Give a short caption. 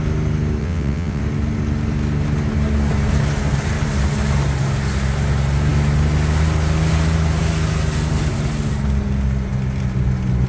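Can-Am Maverick X3 side-by-side's engine running at a steady low cruise on a rough trail, its pitch sagging and picking up again.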